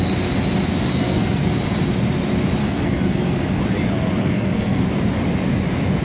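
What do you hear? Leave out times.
Loud, steady rushing noise of an electric arc furnace tapping molten steel into a ladle, with a steady low hum and a faint high whine running under it.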